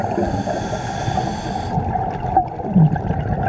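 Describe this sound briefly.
Muffled underwater noise heard through a camera housing.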